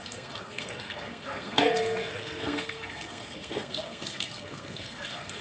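Water poured by hand from a small vessel over a deity image, splashing down into a large pot below in a thin continuous stream, as in a ritual bathing (abhishekam). About two seconds in, a single ringing tone starts suddenly and fades away over about two seconds.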